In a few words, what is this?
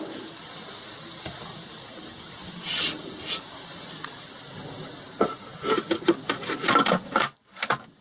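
food processor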